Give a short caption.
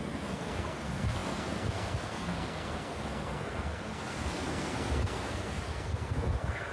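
Steady wash of ocean surf, with wind buffeting the microphone in a few low bumps.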